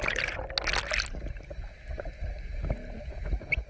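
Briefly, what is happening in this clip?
Water turbulence and air bubbles heard through a submerged action camera.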